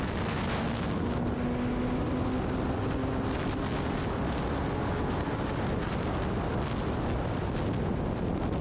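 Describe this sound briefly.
Heavy wind buffeting the microphone on a Kawasaki Ninja ZX-10R riding at speed. Under it, the inline-four engine's note is faintly heard, now and then rising slowly in pitch.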